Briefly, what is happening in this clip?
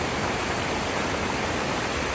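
Water rushing steadily through a breach in a beaver dam and splashing down in a small foaming waterfall.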